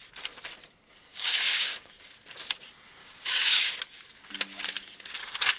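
A sharp slip-joint knife's thin N690 blade slicing through glossy catalog paper in two long strokes about two seconds apart, each about half a second, with light paper rustling between them. The smooth cuts are the sign of a keen factory edge.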